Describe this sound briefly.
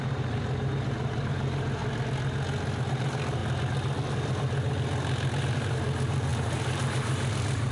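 A pair of English Electric Class 37 diesel locomotives working hard at the head of a hopper train as it passes, their V12 engines giving a loud, steady low drone.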